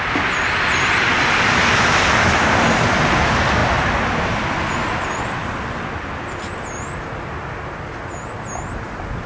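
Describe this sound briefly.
Steady outdoor road-traffic noise.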